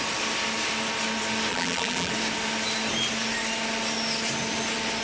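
Hydraulic cardboard baler's power unit running: a steady hum with a constant tone over even machine noise.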